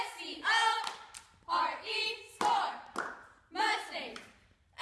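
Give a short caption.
A group of cheerleaders shouting a cheer in unison, punctuated by sharp hand claps.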